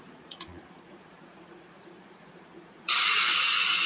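Two faint quick computer-mouse clicks about half a second in, then near the end a sudden steady hiss lasting about a second.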